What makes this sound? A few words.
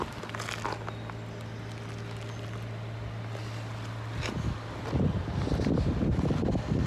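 footsteps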